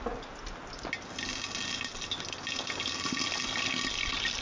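Fish patties sizzling and spattering in hot oil inside a lidded cast-iron Dutch oven, a dense crackle that swells about one and a half seconds in. The spitting is the moisture from the patties hitting the oil.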